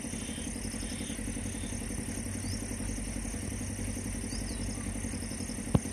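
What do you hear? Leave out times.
Outdoor dusk ambience: a steady high-pitched drone with a faster pulsing layer beneath it, over a low steady hum.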